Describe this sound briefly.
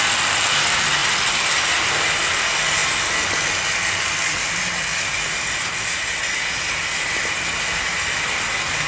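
OO gauge model trains running on the layout: a steady rolling rush of coach wheels on the track with a faint motor whine.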